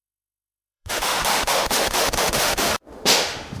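Rapid gunfire in a sustained burst of about two seconds, roughly six shots a second, cut off abruptly, followed after a short break by a single loud shot that rings out.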